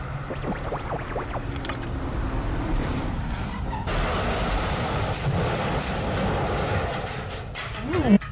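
Dense, steady noise like traffic or a passing vehicle, with a low rumble, sampled into an experimental noise track. A few short rising whistle-like tones come through in the first two seconds. The noise jumps suddenly louder about four seconds in and holds.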